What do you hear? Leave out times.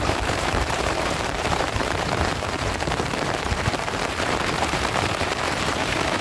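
Heavy rain falling steadily, a dense even hiss of drops on surfaces.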